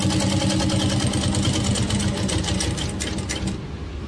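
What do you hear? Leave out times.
Juki 8700 industrial flatbed sewing machine stitching through leather a little thicker than upholstery leather.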